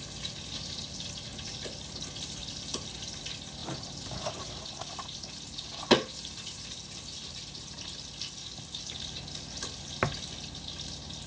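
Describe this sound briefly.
Hands working bread dough in a large mixing bowl: scattered knocks and taps against the bowl.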